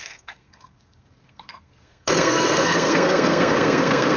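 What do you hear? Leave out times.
A power tool runs on metal in two stretches.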